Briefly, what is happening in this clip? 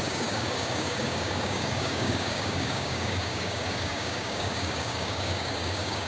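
Steady whirring rumble of model trains running along the layout's tracks.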